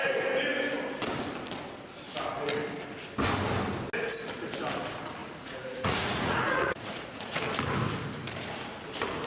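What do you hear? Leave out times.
Live sound of an indoor basketball game in a gymnasium: a basketball bouncing on the court floor with other short knocks, under players' and onlookers' indistinct voices and calls.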